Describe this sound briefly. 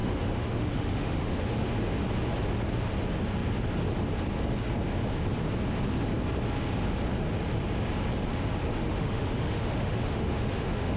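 Wind rushing over the microphone with steady engine and road noise from a Triumph Tiger 1200's three-cylinder engine cruising at constant highway speed.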